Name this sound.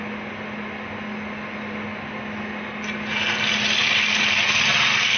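deep frying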